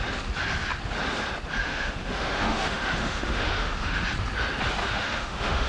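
Mountain bike descending a dirt and leaf-litter singletrack at speed: steady wind rush on the microphone and tyres rolling over the trail, with a high buzz from the bike that comes and goes every half second or so.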